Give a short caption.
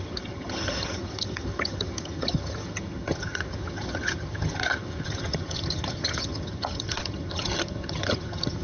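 An American Staffordshire Terrier biting and chewing half-thawed raw meat.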